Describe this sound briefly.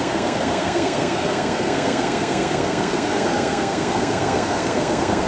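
Ocean surf breaking offshore and washing up a sandy beach: a steady rushing.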